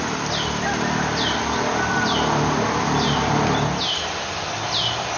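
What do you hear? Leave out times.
Rice-field ambience.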